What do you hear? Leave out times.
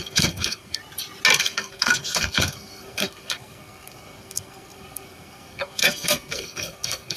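Sheet-metal chassis and casing parts of a car stereo clicking, tapping and rattling as they are handled and fitted back together by hand, in irregular runs of small clicks with a few short pauses.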